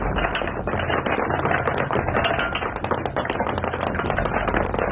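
Many soldiers' boots on hard ground as a squad marches in formation: a rapid, dense clatter of overlapping footfalls.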